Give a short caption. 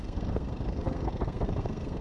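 Small boat's outboard motor running steadily at low speed.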